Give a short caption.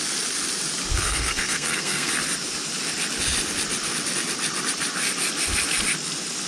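Knife blade scraping scales off small roach and rudd, a run of quick, quiet scrapes.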